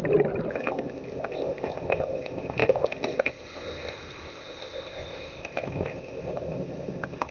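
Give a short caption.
Scuba diver breathing through a regulator underwater.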